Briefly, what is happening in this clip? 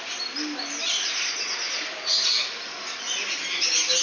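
Rainbow lorikeets chattering: high-pitched, rapidly pulsed calls in several bursts.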